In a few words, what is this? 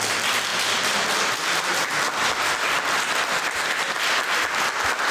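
applause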